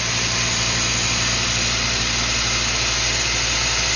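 Alternator test bench spinning a dual-internal-fan 180-amp high-output alternator under heavy electrical load during a peak-output test: a steady machine hum with fainter steady tones above it.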